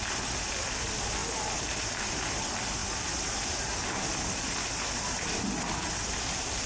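Young African elephant tugging a rubber tyre hung on a concrete wall, giving a few faint knocks over a steady high hiss.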